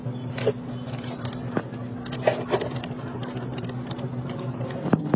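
Scattered light metallic clicks and taps of hand wrenches and a steel bar working the bolts of a heavy spring-loaded metal housing, over a faint steady low hum.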